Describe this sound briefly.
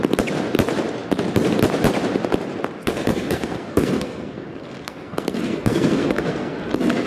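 Fireworks batteries firing: a dense, continuous run of sharp cracks and bangs from shots bursting overhead.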